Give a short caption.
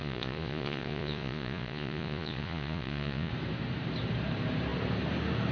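A steady low mechanical hum and rumble over a noisy background, with a few faint short high chirps.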